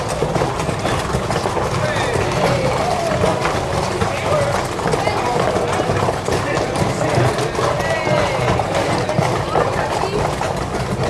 Hawick, Scottish Borders, UK - Hawick Common Riding - mounted horse procession
This is a part of the Hawick Common Riding Festival in which a giant horse procession around the town takes place. In Hawick, they take horse poo very seriously indeed, and in fact immediately after the horses have passed, a massive sweeping machine enters the town to tidy away all the dung IMMEDIATELY.
Recorded with Naiant X-X microphones and Fostex FR-2LE, microphones held at around horse ankle level, about 5m away from the actual horses.
Scotland, United Kingdom, 7 June 2013, 08:30